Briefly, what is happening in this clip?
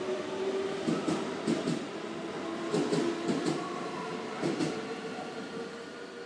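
Electric multiple-unit commuter train pulling out of the station and gathering speed.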